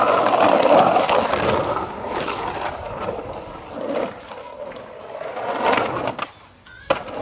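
Skateboard wheels rolling and scraping across the concrete of a drained swimming pool, loudest over the first two seconds and swelling again twice as the board carves the walls. The sound drops away suddenly about six and a half seconds in.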